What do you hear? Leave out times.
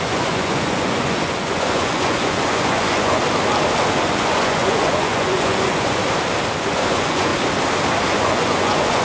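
Steady rushing noise with no distinct events.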